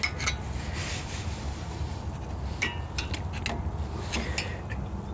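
Screwdriver levering against a VF Commodore's front brake caliper and pad, pushing the caliper piston back: a few faint metallic clicks and scrapes, the clearest about two and a half seconds in.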